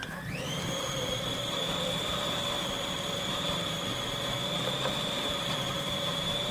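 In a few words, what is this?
food chopper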